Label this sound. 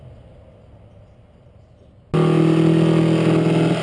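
jigsaw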